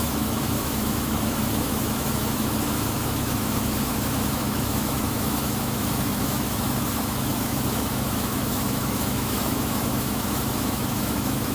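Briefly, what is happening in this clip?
Engine of the wooden water bus Tuula II running steadily, heard from its deck: an even, low drone with a fine regular pulse.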